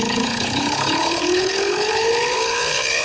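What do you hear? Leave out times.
Siren sound played through small sound-system speakers: one slow wail climbing steadily in pitch, with a faint low pulse repeating beneath it.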